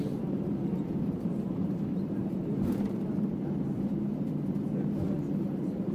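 Cabin noise of an Airbus airliner rolling out on the runway just after landing: a loud, steady rumble and hum of the engines and wheels, with one brief knock about two and a half seconds in.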